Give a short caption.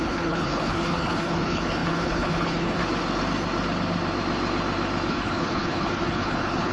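Flatbed rollback tow truck's engine idling steadily.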